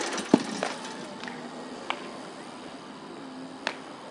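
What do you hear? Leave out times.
Sharp cracks of baseball bats hitting balls in batting practice, a handful at irregular intervals.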